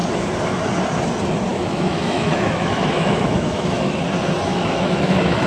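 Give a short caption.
Jet engines of a Citilink Airbus A320 airliner running steadily as the aircraft rolls along the runway after landing, with a faint low hum under the engine noise.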